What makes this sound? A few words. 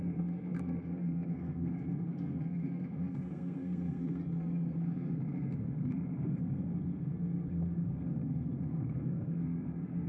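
bike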